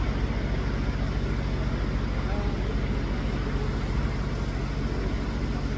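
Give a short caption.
Diesel engines of parked fire trucks running steadily, a loud, constant low hum.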